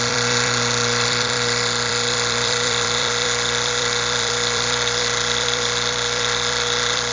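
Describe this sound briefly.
HVAC vacuum pump running steadily with a constant motor hum, pulling a deep vacuum of about 10 to 16 microns on freshly changed oil: the pump is healthy.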